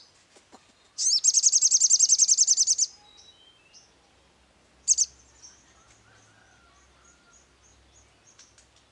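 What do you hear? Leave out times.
Male olive-backed sunbird (sogon) singing: long, very fast high trills, repeated several times, with short sharp chirps between them.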